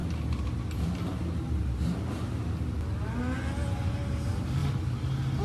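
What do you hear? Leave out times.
A race car's engine running at idle, a steady low rumble heard from inside the roll-caged cockpit, with a man talking over it.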